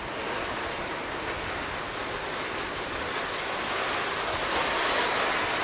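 East German four-wheel tramcar and its trailers rolling past on street track, with the noise of the wheels on the rails getting louder as the train draws near.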